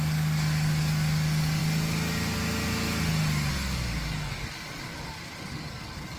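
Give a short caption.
Van engine running with the hood open: idling.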